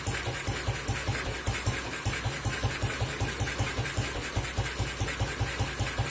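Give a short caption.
Classic BSA motorcycle's single-cylinder four-stroke engine idling on its stand, a steady, even run of exhaust beats at an unchanging pace.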